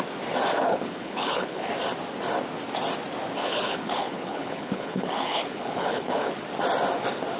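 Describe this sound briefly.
Black felt-tip marker drawing on paper.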